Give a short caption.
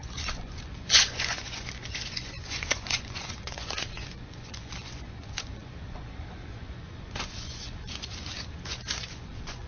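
Foil trading-card pack wrappers crinkling and tearing open in short, irregular bursts, with quieter handling of cards between them.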